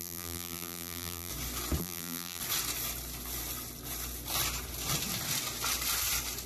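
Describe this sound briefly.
Aluminium foil crinkling and clear plastic food-prep gloves rustling as a whole pompano is rubbed with seasoning and turned over on the foil, with a few louder crackles.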